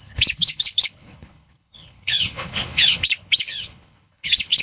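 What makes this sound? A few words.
prinia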